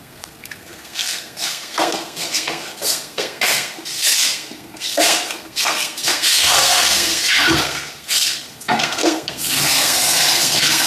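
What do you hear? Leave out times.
Hot soup broth in a metal pot being stirred and ladled, liquid sloshing and splashing in short irregular bursts.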